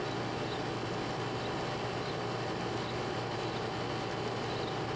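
Residential AC condensing unit running steadily, compressor and condenser fan giving a constant low hum. The compressor is running again on a newly replaced run capacitor, the old one having tested dead on the compressor side.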